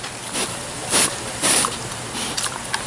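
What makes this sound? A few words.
pig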